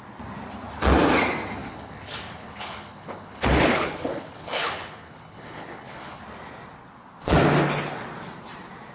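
Three heavy booted kicks against a reinforced front door: each is a loud bang with a short ringing tail. They come about half a second in, just under three and a half seconds in, and about seven seconds in. The door holds.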